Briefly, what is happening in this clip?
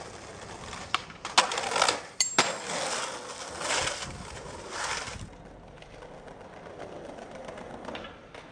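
Skateboards rolling over concrete and paving, broken by many sharp pops, clacks and landings of street tricks.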